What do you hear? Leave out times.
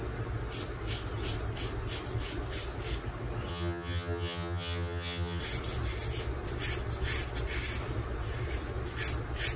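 Gem Micromatic single-edge safety razor with a GEM Professional blade scraping through three days' stubble under lather: faint, crisp rasping strokes in quick runs.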